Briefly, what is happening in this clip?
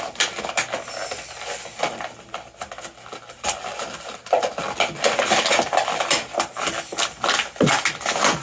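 Cardboard and plastic toy packaging being pried open and handled by hand.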